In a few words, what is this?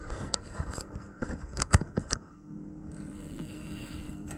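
handling noise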